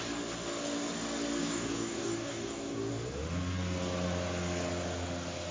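Engine of an M2 2060 Super Sport aluminum jet boat running at speed across the water. About halfway through it revs up, its pitch rising, and then holds steady at the higher pitch.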